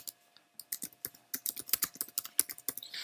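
Typing on a computer keyboard: a string of quick, irregular key clicks. There is a short break about half a second in, then a faster, denser run of keystrokes.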